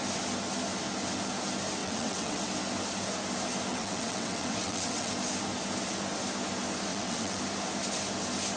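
Steady machinery hum in a motor yacht's engine room: an even low drone with a constant hiss over it, from equipment running while the engine is stopped.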